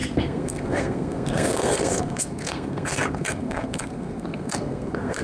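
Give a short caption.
Close-miked biting and crunching through raw blue swimmer crab shell.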